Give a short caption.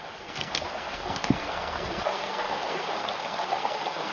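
A small stream running and trickling steadily.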